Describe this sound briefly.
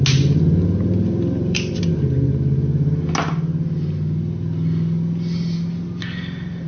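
Crab leg shell snapping and cracking as it is broken apart by hand, a handful of short sharp cracks spread through.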